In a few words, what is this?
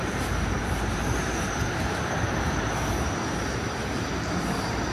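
road traffic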